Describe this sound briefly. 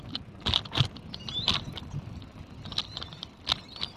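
Bicycle rattling as it rolls over a concrete and paver footpath: irregular clicks and ticks in quick, uneven clusters over a low tyre rumble.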